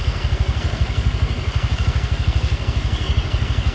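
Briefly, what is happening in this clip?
An engine idling: a steady, fast low throb with an even beat.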